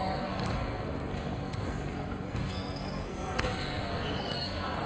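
Basketball game on a hardwood gym floor: the ball bouncing on the court and sneakers squeaking in short, high squeals, with players' voices calling out.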